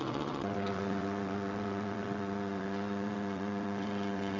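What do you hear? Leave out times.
Blackstone BTC 100 Hydro PTO-driven wood chipper running with a steady drone that shifts pitch a few times.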